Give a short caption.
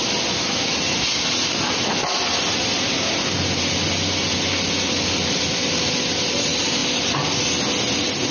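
Maxi roll paper making machine running with a steady hiss and hum.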